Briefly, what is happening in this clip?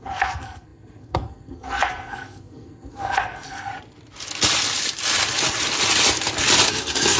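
Chef's knife cutting peeled potatoes into wedges on a wooden cutting board.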